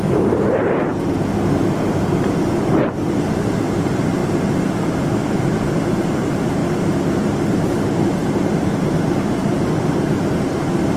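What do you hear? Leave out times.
Steady roar of a Boeing 777-200ER's engines and airflow heard from inside the passenger cabin.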